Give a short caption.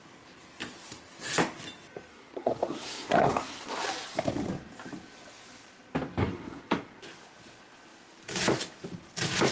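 Chef's knife cutting a peeled potato into chunks on a plastic cutting board.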